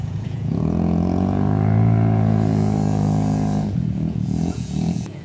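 Quad bike engine running, then revving up about half a second in and holding a high, steady note for about three seconds before dropping away.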